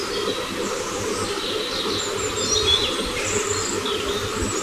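Low, steady background noise with faint, short high-pitched bird chirps now and then.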